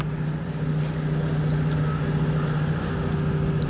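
An engine running steadily with an unchanging low hum, with a few faint clicks at the very start.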